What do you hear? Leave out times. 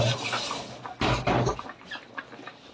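Beef rendang broth simmering in a metal wok, its bubbles popping and crackling.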